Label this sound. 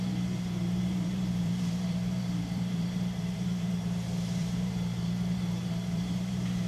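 potter's wheel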